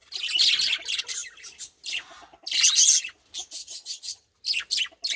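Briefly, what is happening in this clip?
A flock of male budgerigars chattering: a dense, continuous stream of quick high chirps and warbles with short pauses.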